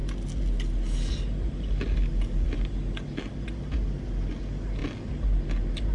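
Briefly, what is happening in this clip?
Close-up crunching and chewing of the crispy fried skin of a Popeyes chicken wing, a string of sharp irregular crunches, over a steady low rumble inside a car.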